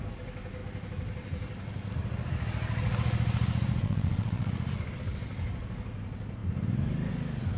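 Suzuki V-Strom's V-twin engine running at low revs through tight full-lock turns, getting louder as the bike passes close about three seconds in. Near the end the engine note rises and falls briefly.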